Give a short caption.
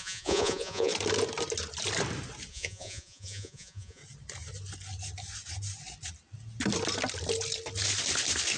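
Dishes being hand-washed in a metal basin: water poured and splashing, with plastic cups rubbed under it. Two stretches of splashing.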